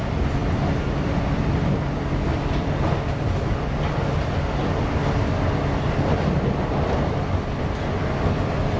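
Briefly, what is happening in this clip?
Interior running noise of a JR West 413 series electric train.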